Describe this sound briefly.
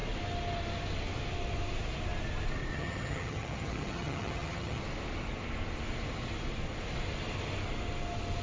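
Fuso Fighter dump truck's diesel engine running under way, heard from inside the cab: a steady low rumble with road noise, and a faint whine that rises in pitch a few times.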